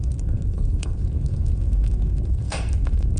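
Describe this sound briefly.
Wood fire crackling, with many sharp little pops over a low steady rumble, and a few louder knocks of a metal teakettle and its lid being handled.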